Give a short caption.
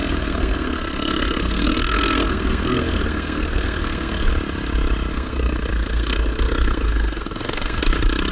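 Dirt bike engine running and revving up and down as the bike is ridden over sandy trail.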